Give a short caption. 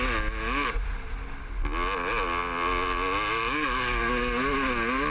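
1998 Honda CR500's 500 cc two-stroke engine being ridden hard, its pitch rising and falling again and again as the throttle is opened and shut through the gears, with a few brief drops where the throttle is rolled off. It is jetted with a 185 main jet and the needle clip one from the bottom, a setting the rider found less clean-running than a 182 main. Wind rumbles on the microphone.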